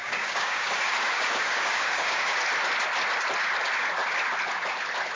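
Audience applauding, starting abruptly and holding steady, easing off slightly near the end.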